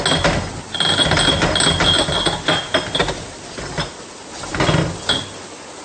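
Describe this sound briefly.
Coiled wild asparagus being pushed into small glass jars by gloved hands: scraping and rustling with many small clicks and light clinks against the glass.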